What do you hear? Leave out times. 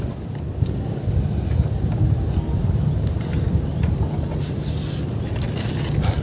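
Steady low wind rumble on the microphone, with scattered light scrapes, rubs and clicks.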